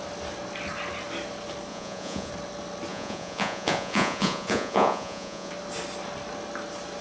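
A puppy play-wrestling with a person on a carpet: a quick run of about six sharp clicks and knocks a little past halfway, over a steady faint electrical hum.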